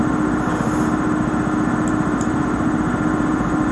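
Steady background hum and hiss with one constant low tone, with two faint ticks about two seconds in.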